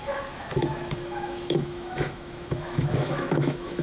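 Computer mouse clicking, about seven short sharp clicks at an irregular pace, over a steady high-pitched electrical whine.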